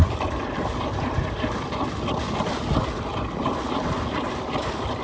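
Wind buffeting the microphone over open water: low, uneven rumbling gusts over a steady hiss.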